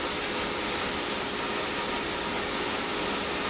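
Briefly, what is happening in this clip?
Drum sander running steadily, a 120-grit sanding drum taking a pass off a Sitka spruce guitar top plate: a constant motor hum over the hiss of sanding.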